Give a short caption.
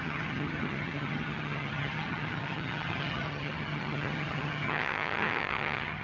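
Steady city traffic noise with a low hum underneath.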